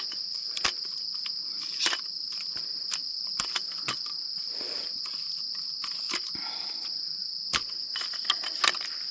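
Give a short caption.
Steady high-pitched insect chorus, with scattered sharp clicks and snaps as the plastic over-centre leg latches of an aluminium tripod are opened.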